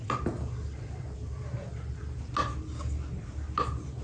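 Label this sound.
knife chopping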